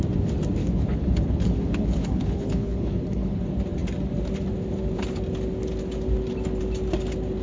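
Airbus A320neo cabin noise while taxiing after landing: a steady low rumble from the engines and the wheels rolling on the taxiway. A steady hum comes in about two seconds in, with scattered light clicks.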